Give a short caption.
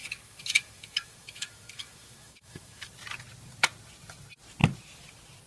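Plastic parts of a shop vacuum knocking, clicking and scraping against each other as the lid and motor head are fitted back onto the tank by hand.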